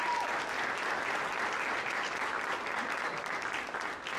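Audience applauding, a steady clatter of many hands that begins to die away near the end. A brief high held tone sounds over the first half second.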